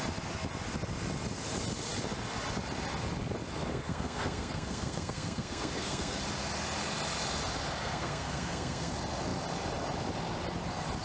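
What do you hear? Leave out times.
Caterpillar 336E excavator's diesel engine working hard as it loads demolition debris with its grapple.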